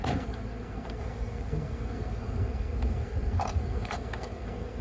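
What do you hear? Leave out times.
A honeybee swarm buzzing around an open hive as it is being hived.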